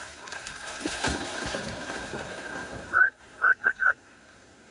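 Splashing and sloshing creek water as a dog wades and swims with a stick. After a sudden cut, four short rising whistle notes in quick succession, the loudest sounds here.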